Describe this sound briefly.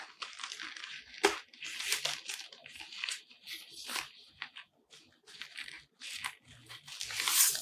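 White diffuser cloth of a Godox octagon softbox rustling and crinkling in irregular bursts as gloved hands unfold it and smooth it out flat.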